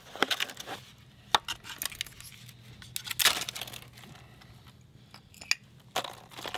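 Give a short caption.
Plastic being handled and crinkled, in irregular crackling bursts that come and go, over a faint steady low hum.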